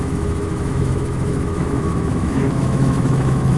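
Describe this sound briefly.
Cabin noise of a light two-bladed helicopter in flight: the engine and rotor make a steady drone.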